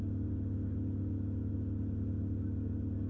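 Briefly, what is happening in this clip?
Single 250 hp outboard motor running steadily at high cruising speed, pushing the boat on plane.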